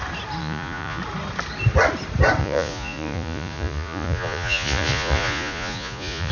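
A horse cantering across soft ploughed soil, its hooves landing as dull, low thuds, with a foal running alongside. A few short, sharper sounds come in quick succession about one and a half to two and a half seconds in.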